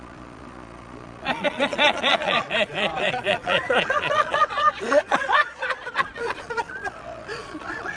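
People laughing hard, a burst of rapid, repeated laughter starting about one and a half seconds in and carrying on in fits, over the low steady hum of a car.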